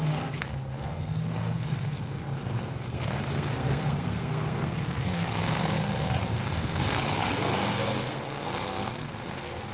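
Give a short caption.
Several demolition derby cars' engines revving up and down at once, over and over, as the cars push and ram in the pit, with a few sudden crashes of cars hitting each other.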